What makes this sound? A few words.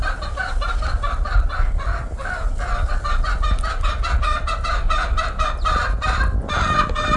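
chicken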